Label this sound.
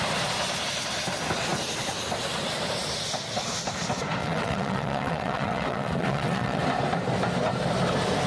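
steam locomotive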